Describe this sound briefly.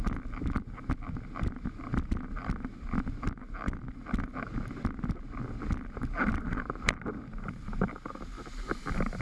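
Wind buffeting the microphone of a rig-mounted action camera while a windsurf board planes over chop, a steady rumble of wind and rushing water crowded with quick, irregular knocks and slaps.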